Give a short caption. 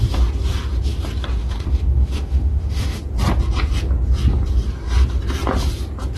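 A sheet of paper being folded and creased by hand: irregular crisp rustles and small snaps over a steady low hum.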